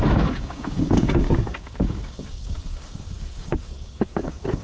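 Handling noise as the camera is set in place: rustling and bumping for about two and a half seconds, then a scatter of sharp clicks and taps.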